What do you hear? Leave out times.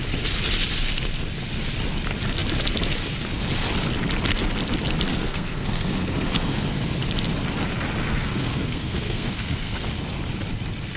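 Wind rushing over the action camera's microphone during a fast mountain-bike descent on a dirt singletrack, over the low rumble of the tyres on the trail and scattered rattling clicks from the bike.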